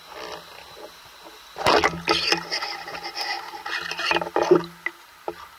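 Underwater handling noise from a diver's gear: a sudden knock about two seconds in, then about three seconds of clicking, knocking and scraping with a low hum under it, before it settles back to a faint hiss.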